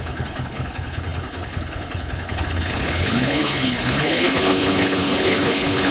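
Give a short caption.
Honda 160 motorcycle's air-cooled single-cylinder engine, with a freshly cleaned carburettor and new choke cable, idling.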